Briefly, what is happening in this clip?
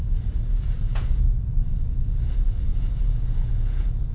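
Bubble wrap rustling and crinkling as it is unwrapped by hand, with a couple of sharper crackles.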